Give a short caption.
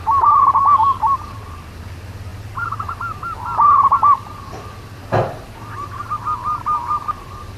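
Zebra dove (perkutut) singing.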